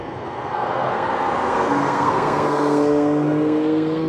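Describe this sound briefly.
2021 BMW M4 Coupe prototype's twin-turbo inline-six under hard acceleration on a race track, its pitch rising as it passes.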